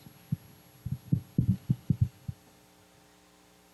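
Footsteps on a wooden stage floor: a cluster of faint, low thuds from about half a second to two and a half seconds in, over a faint steady hum.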